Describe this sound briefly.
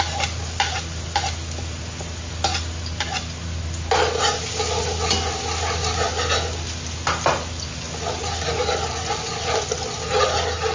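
Minced garlic sizzling in hot oil in an aluminium pot while a metal spoon stirs and scrapes it, with sharp clinks of the spoon on the pot.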